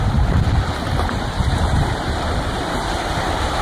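Steady rushing noise of small lake waves lapping on a stony shore, mixed with wind buffeting the microphone in an uneven low rumble.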